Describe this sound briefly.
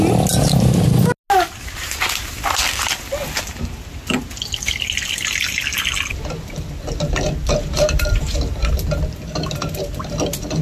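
Water running in short spells, with small clicks and knocks as boiled duck eggs are handled in a ceramic bowl.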